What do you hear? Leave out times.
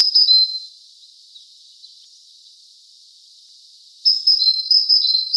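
Birdsong.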